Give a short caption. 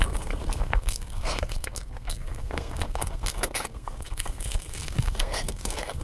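Close-miked chewing and wet mouth sounds of a person eating spicy mutton curry and rice by hand: a steady run of smacks and clicks.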